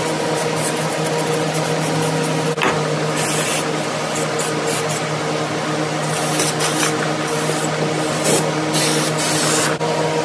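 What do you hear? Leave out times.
Degreaser sprayed onto a bare engine head.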